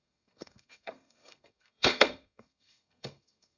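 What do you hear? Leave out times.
Trading cards and a plastic card sleeve being handled and set down on a table: scattered soft clicks and rustles.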